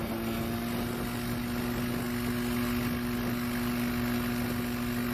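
Light aircraft's propeller engine running at a steady speed, an even drone with no change in pitch.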